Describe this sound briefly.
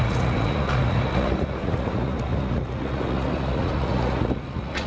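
1994 John Deere 8770 4WD tractor's six-cylinder diesel engine running steadily.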